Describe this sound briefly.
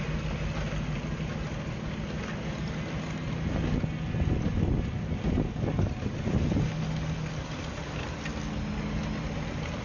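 Tugboat's diesel engine running steadily with a low hum, as the tug pushes against a barge in broken ice.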